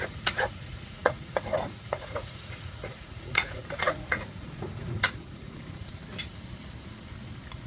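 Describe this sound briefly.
Stir-frying in a steel wok: a spatula scrapes and knocks against the wok in irregular clusters of sharp clacks over a steady sizzle of food frying.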